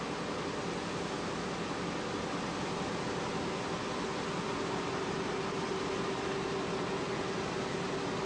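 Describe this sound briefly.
Steady running noise of a high-speed web offset press.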